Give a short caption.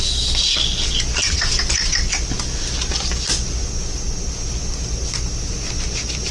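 Tarot cards being shuffled and handled.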